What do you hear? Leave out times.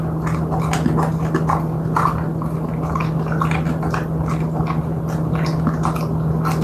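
Jindo dog chewing and crunching an elephant-fish treat.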